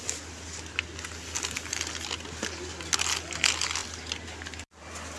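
Shop ambience with a steady low hum, and crinkling of plastic coffee packets with scattered clicks, densest around the middle. The sound cuts out for an instant near the end.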